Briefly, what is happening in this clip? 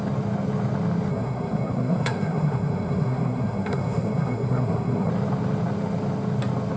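Steady hum of a kitchen fan, with a few light clicks of a metal ladle tapping a stainless steel bowl as scum is skimmed from the simmering soup.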